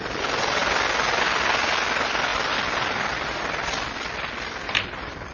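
Audience applauding, starting suddenly and fading towards the end, with a single sharp click of snooker balls about five seconds in.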